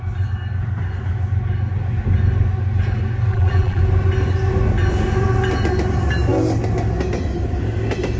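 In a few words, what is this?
freight train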